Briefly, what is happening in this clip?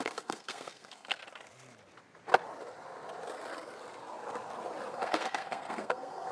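Skateboard wheels rolling and carving on the concrete of a skatepark bowl, a rushing noise that swells and fades with each pass, broken by sharp clacks of the board striking the concrete.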